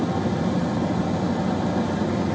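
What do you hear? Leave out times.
Steady low drone of an aircraft's engines over aerial footage.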